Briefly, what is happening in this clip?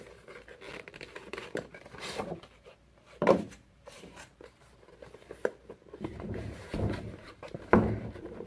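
Cardboard packaging being handled: a plain cardboard inner box is slid out of its printed outer box and its tight flaps are pried open, with scattered scrapes and rustles.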